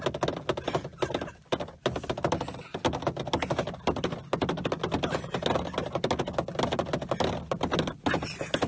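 Handling noise from a handheld camera being jostled: a dense run of irregular knocks, taps and rubs on the microphone over a steady low hum.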